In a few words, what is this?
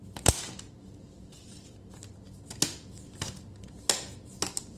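laptop cover clips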